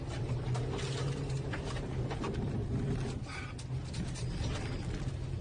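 Car engine running, heard from inside the cabin as the car drives over a dirt forest track, with frequent knocks and rattles from the jolts.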